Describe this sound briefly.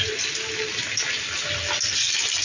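Besan badi dumplings deep-frying in hot oil in a kadhai.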